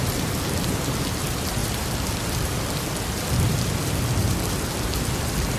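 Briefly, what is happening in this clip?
Thunderstorm: steady rain with rolling thunder.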